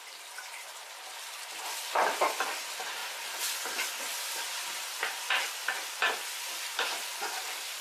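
Chopped onions and carrots sizzling in a frying pan with a splash of brandy, the alcohol cooking off. The sizzle builds about one and a half seconds in, and a wooden spoon stirring the vegetables gives a run of sharp scrapes and knocks against the pan.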